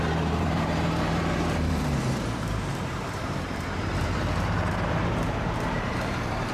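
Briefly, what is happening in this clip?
Airliner jet engines close by at the runway.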